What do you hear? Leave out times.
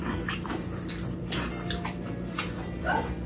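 Eating sounds: chewing and small mouth noises, with light clicks of chopsticks against the metal noodle bowls and the plate, over a steady low hum.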